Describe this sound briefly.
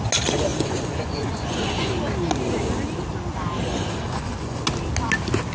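Several sharp, scattered clicks and knocks of softball infield practice.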